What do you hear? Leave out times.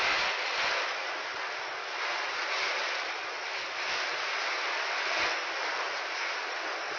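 Heavy tropical downpour: dense rain pouring down in a loud, steady hiss that swells a little now and then.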